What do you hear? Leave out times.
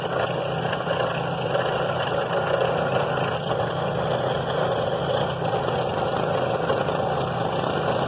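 Scroll saw running steadily, its blade cutting a ring free from a pine bowl blank.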